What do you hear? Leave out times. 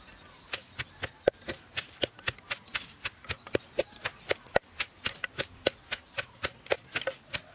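Wooden pestle pounding chili paste in a wooden mortar.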